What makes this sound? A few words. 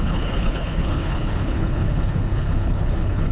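car engine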